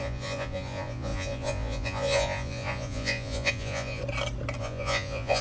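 A utensil stirring and scraping a plaster, water and shredded-newspaper paste inside a ceramic stein, with irregular clinks against the mug's sides. It stops abruptly near the end.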